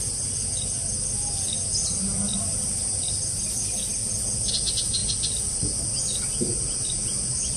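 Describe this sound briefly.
Insects keep up a steady high-pitched drone over faint regular ticking, with scattered short bird calls.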